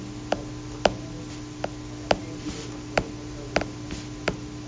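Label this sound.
stylus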